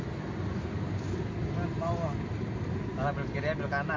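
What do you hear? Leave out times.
Car cabin noise at highway speed: a steady low rumble of tyres on the road and the engine, holding an even level throughout.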